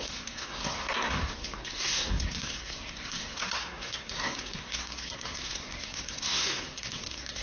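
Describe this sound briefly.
Rapid, irregular clicking of soroban (Japanese abacus) beads flicked up and down by fingers, from several abacuses at once.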